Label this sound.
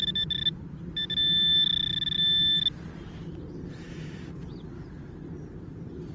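pinpointer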